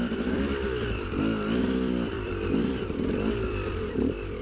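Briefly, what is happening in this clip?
Two-stroke KTM EXC enduro motorcycle engine revving up and down over and over at low speed on a rough trail, with clatter and knocks from the bike.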